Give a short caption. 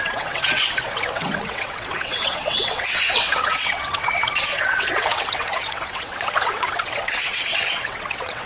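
Female pelatuk sampit woodpecker giving short, sharp calls at irregular intervals, some run together into quick chattering bursts, over a steady trickling hiss.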